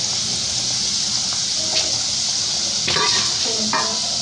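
Kachori deep-frying in hot oil in an aluminium kadai: a steady sizzle, with a few sharp metal clinks of the perforated slotted spoon against the pan, the loudest about three seconds in.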